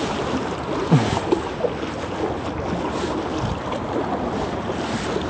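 Wind buffeting the microphone over choppy sea water lapping against a rock breakwater, with one brief louder knock just over half a second in.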